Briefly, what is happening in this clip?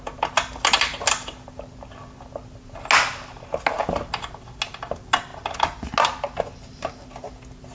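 Small plastic clicks and rattles as the wire harness connectors on the underside of an Infiniti Q50 LED headlight are worked loose.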